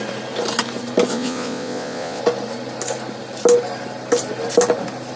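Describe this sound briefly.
Hands working with cardboard and fabric on a cutting mat: scattered light taps, knocks and rustles as the burlap-covered box and a cardboard panel are handled and pressed down.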